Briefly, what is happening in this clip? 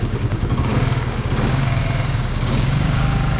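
Small motor scooter engine running close by, its pitch rising and falling as it is revved and eased off.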